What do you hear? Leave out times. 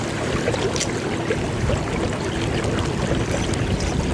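Water trickling and lapping against the side of a small boat, with a few light knocks.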